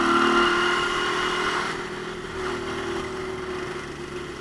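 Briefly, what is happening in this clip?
A Romet Ogar Caffe 125's single-cylinder engine running under way, its note climbing slowly as the bike gathers speed.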